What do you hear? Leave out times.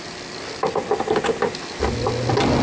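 Scattered sharp metal clicks and taps of a screwdriver, turned with an adjustable wrench, working on the screws of a three-jaw lathe chuck held in a bench vise.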